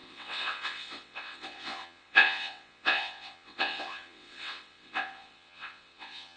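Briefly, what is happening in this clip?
Steel ladle scraping and knocking against a stainless steel kadai as dry-roasted coriander seeds and red chillies are emptied out into a small steel bowl: a run of sharp metallic clinks and scrapes in clusters, with short pauses between.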